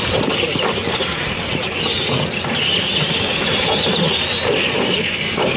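Electric RC monster trucks racing on a dirt track: a high motor-and-gear whine that rises in pitch around the middle, with a few short knocks.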